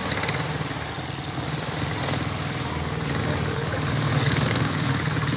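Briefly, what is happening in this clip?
A pack of quarter midget race cars with Briggs & Stratton Animal single-cylinder engines running at racing speed around the oval.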